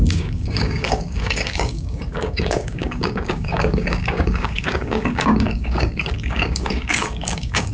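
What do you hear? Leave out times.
A person chewing and biting a meal of spicy chicken feet, close to the microphone: a steady run of irregular wet clicks and smacks.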